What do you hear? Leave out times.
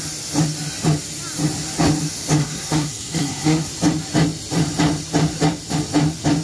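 Steam locomotive 378 78 working.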